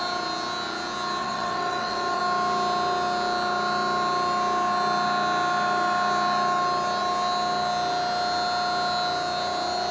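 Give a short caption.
Greenerd 10-ton C-frame hydraulic press's 5 hp hydraulic pump and motor running idle, a steady whining hum of several held tones.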